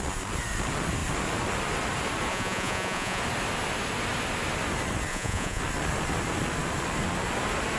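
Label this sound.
chainsaw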